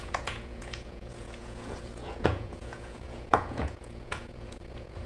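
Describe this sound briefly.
A spatula stirring a soft, wet bread-yeast sponge in a stainless steel bowl, with irregular taps and knocks against the metal as it is mixed.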